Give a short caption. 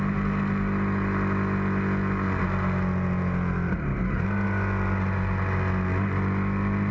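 Suzuki SV650's 645 cc V-twin engine pulling hard on track, heard from on board the bike.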